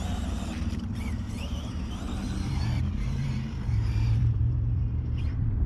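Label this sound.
RC car motor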